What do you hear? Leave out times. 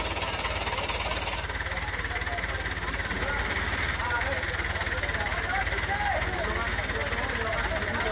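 Crowd of people talking and calling out over a steady low hum.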